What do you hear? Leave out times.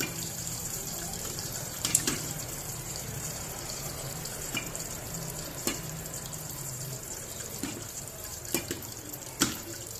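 Popcorn kernels popping in an electric pot under a glass lid.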